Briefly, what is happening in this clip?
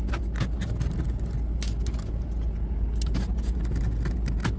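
Irregular clicks and light clinks of small metal and plastic parts and tools handled while a laptop is taken apart to remove its motherboard, over a steady low hum.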